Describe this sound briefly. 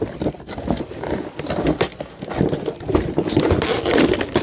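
Cardboard box and plastic packaging being handled and unpacked: irregular crinkling and tearing, with knocks of hard plastic toy parts.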